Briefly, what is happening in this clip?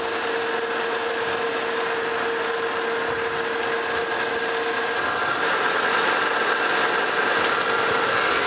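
Metal lathe running under power while a single-point boring-bar tool cuts internal 10-TPI threads: a threading pass and a spring pass.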